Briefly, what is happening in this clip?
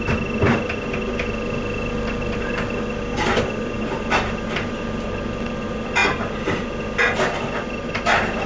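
About a dozen sharp cracks and knocks at irregular intervals.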